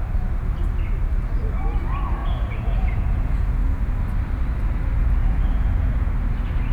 Traffic Sound, Birdsong, Aircraft flying through
Please turn up the volume
Binaural recordings, Zoom H4n+ Soundman OKM II